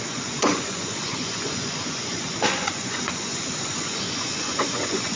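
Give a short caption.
Machete chopping at a bamboo pole: a quick run of about nine sharp strikes, a pause.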